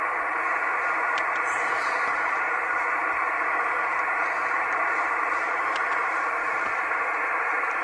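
Yaesu FT-897 transceiver on 2-metre SSB putting out the steady hiss of an empty band, with no stations to copy. The hiss cuts off suddenly near the end.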